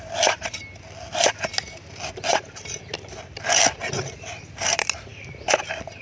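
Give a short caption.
Cleaver chopping galangal on a round wooden chopping board.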